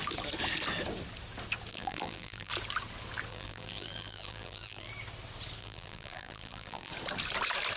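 A hooked fish thrashing and splashing at the water's surface, in scattered sudden splashes with a louder burst of splashing near the end.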